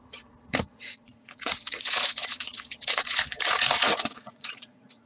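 A hockey card pack's shiny wrapper being torn open and crinkled by hand: a sharp tap about half a second in, then two bursts of crackling and tearing around one and a half and three and a half seconds in.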